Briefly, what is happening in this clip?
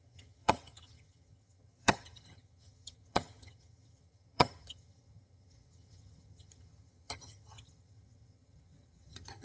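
Food being chopped with a knife in slow single strokes.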